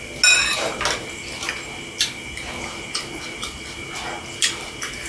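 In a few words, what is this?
spoon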